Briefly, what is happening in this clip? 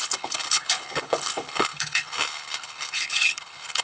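Irregular sharp clicks, knocks and clinks of metal bar clamps and hand tools being handled against pine boards on a workbench, with some rubbing and scraping in between.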